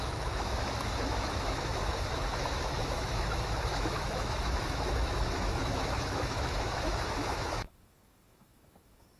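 Steady rushing of the flowing water in an irrigation ditch, which cuts off abruptly about seven and a half seconds in, leaving near silence.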